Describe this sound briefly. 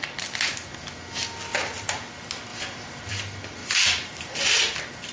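Broom stitching: needle and twine drawn through tightly pressed broomcorn.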